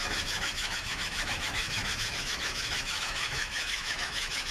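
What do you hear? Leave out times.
Transmission valve body casting being flat-sanded with a hand-held abrasive stone over an oily surface.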